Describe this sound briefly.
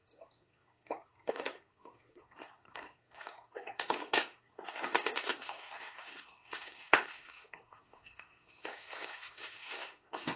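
Plastic shrink-wrap being slit and peeled off a Blu-ray case, crinkling in long stretches, with several sharp clicks and knocks of the plastic case.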